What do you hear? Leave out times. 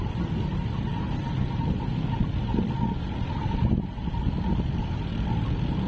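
Riding a motorcycle in city traffic: steady engine, wind and road noise from the moving bike, with other traffic around it.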